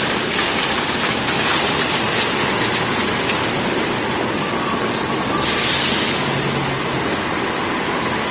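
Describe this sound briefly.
Steady wideband rush of outdoor city background noise.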